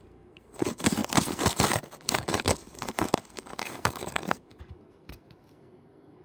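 A tabby cat's paw reaching into a container through a round opening and scrabbling against the wall and the phone right at the microphone, trying to get at a snack: a dense run of rustling and scraping that starts about half a second in and stops abruptly about four seconds later, followed by a few faint ticks.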